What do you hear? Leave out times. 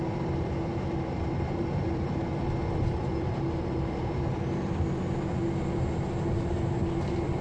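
A DAF DB250LF double-decker bus heard from on board while under way.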